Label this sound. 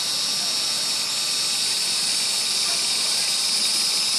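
insects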